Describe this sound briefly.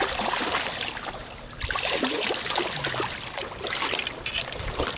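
Water splashing and lapping against shoreline rocks while a hooked snook is landed, with scattered knocks and scrapes.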